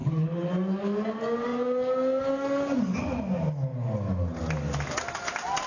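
A ring announcer's amplified voice stretching out the fighter's name in one long call through the microphone, rising in pitch for about three seconds and then falling away. Applause breaks out near the end.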